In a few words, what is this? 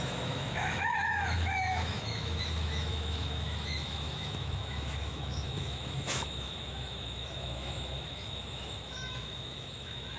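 rooster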